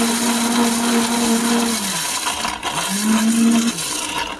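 Orpat mixer grinder's motor running at full speed, grinding dried turmeric in its steel jar. About one and a half seconds in it is switched off and winds down, then restarted a second later. It is switched off again near the end: the turmeric is ground fine.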